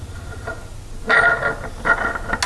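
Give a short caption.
Light metallic clicking and clinking, with a brief ring after the clicks, in several clusters: steel parts of a 9.9 hp Evinrude outboard's lower unit knocking together as the propeller shaft and gear are worked by hand into the gearcase.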